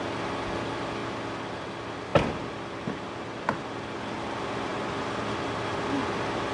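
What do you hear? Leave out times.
Car door and interior handling: clicks and thumps as a passenger gets out of the car, with birds chirping outside.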